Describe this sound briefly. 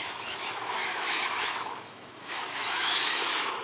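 Brushless-converted RC buggy with a Neu 2650kv motor on a Mamba Monster Max ESC, whining as it is throttled hard while drifting on asphalt.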